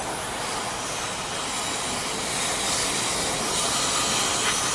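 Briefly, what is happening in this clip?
Aerosol brake cleaner spraying in a steady hiss onto a rear drum brake's shoes and backing plate, washing out the brake dust.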